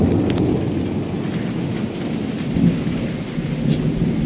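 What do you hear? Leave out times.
Thunder rumbling over steady rain.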